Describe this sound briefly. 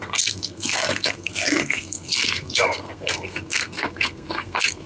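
A person eating a seafood boil close to the microphone.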